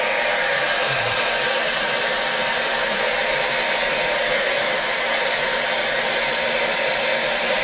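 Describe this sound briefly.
Handheld hair dryer running steadily, blowing warm air over a wet Labrador retriever's coat.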